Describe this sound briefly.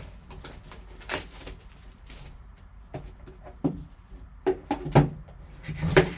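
Cellophane shrink wrap being slit with a knife and pulled off a sealed trading card box: a string of short, irregular crinkling and scraping rustles.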